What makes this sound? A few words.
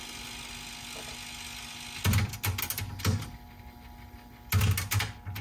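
cassette deck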